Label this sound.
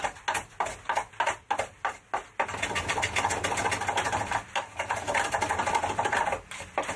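hand saw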